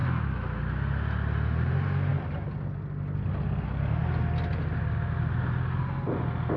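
Kubota tractor's diesel engine running under load while the tractor grades soil. Its note dips and goes quieter for a moment about two and a half seconds in, then comes back up steady. Near the end, a regular beat of about three to four pulses a second joins in.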